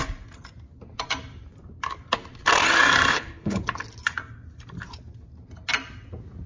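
A cordless impact driver runs in two short rattling bursts, the longer one about two and a half seconds in, as it backs out the 10 mm ignition-coil bolts. Between and after the bursts come light metallic clicks, one about five and a half seconds in, as bolts are dropped into a steel magnetic parts tray.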